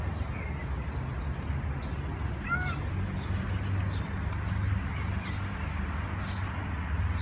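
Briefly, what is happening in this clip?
Outdoor park ambience: a steady low rumble of distant traffic, with scattered short bird chirps and a few louder bird calls, one of them harsh and caw-like.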